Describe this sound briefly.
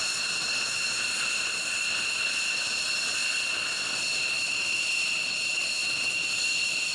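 F-16 fighter's turbofan engine running at ground idle, a steady high-pitched jet whine with several held tones over a rushing hiss, unchanged throughout.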